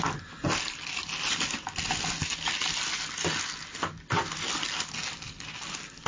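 Thin clear plastic packaging bags crinkling and rustling as they are handled, with a few sharper crackles; the loudest comes just after the start.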